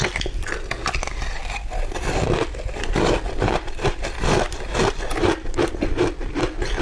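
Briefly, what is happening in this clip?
A person biting and chewing mouthfuls of frozen shaved ice close to a clip-on microphone.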